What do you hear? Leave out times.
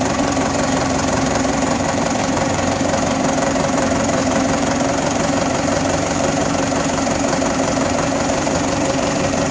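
Forklift engine running steadily at low speed as the forklift creeps forward with a load on its forks.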